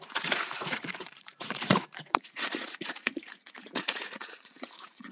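Packaging being handled: a foam packing insert and wrapping rustling and crinkling in irregular bursts, with scattered small knocks, as a speaker driver is unpacked from its cardboard box.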